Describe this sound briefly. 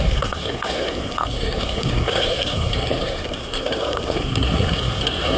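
Mountain bike rolling over a dirt and sand trail: tyres running on the dirt with many sharp clicks and rattles from the bike over bumps.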